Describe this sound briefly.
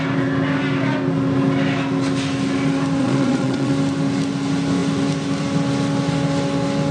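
Coffee roaster running with a steady hum from its motor and fan while freshly roasted beans pour out of the drum into the steel cooling tray, a dense rattle of beans on metal that is stirred by the tray's rotating arms.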